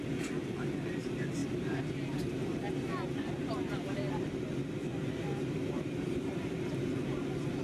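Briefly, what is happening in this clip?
Steady cabin noise of an Airbus A320-family jet airliner on its approach, the engines and rushing air heard from a window seat as a constant deep rumble. Indistinct passenger voices murmur faintly over it.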